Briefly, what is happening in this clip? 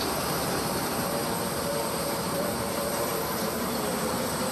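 Preet 987 self-propelled combine harvesters' diesel engines running steadily as the machines drive slowly past.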